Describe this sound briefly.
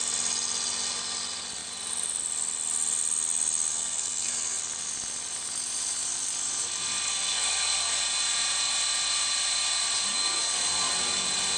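Automatic wooden nail stick making machine running steadily, its motors and rotating cutter heads shaping wooden sticks with a constant multi-toned hum and whine. A high hiss glides down in pitch several times over the run.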